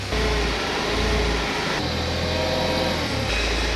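Propane forklift engine running as the forklift drives across a concrete floor, its low drone stepping up and down a few times.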